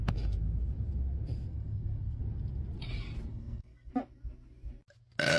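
A long, low, rumbling gush of bodily gas lasting about four seconds and stopping abruptly, followed near the end by a short, loud vocal sound.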